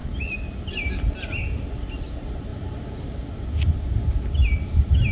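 Wind buffeting the microphone in a low, gusty rumble, with a small bird calling now and then: short calls that drop in pitch and then hold, a few near the start and a couple more near the end.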